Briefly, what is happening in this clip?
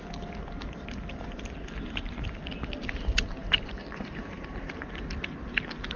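Cats chewing wet cat food: faint, irregular wet clicks.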